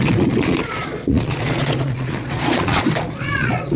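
Leopard tortoises chewing and tearing mulberry leaves: soft, irregular crunching and leaf clicks.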